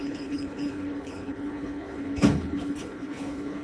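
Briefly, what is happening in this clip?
Picosecond tattoo-removal laser machine running with a steady hum. It gives a string of faint short beeps.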